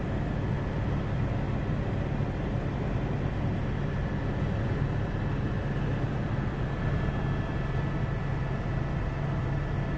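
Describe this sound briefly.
Helicopter in steady flight heard from inside the cabin: a loud, even low drone from the rotor and engine, with a thin, steady high whine over it.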